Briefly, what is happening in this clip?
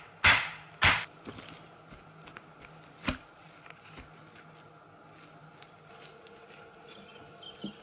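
Wooden stake being driven into the ground with blows from the back of an axe.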